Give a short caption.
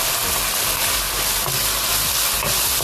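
Sliced meat with dried mushrooms and dried shrimp sizzling steadily in a nonstick frying pan.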